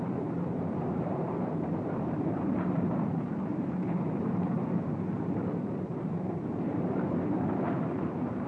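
Steady drone of a B-52 bomber's jet engines in flight, an even rushing noise at a constant level.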